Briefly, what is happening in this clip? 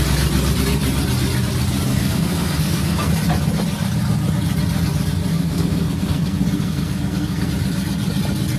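Dodge Challenger Hellcat's V8 engine running steadily at low revs as the car creeps along at walking pace.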